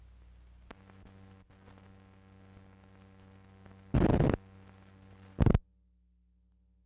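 Blank tail of an old film's soundtrack: a steady low mains hum with faint crackle, a single click about half a second in, then two short, loud bursts of static-like noise, the second briefer, after which the hum drops lower.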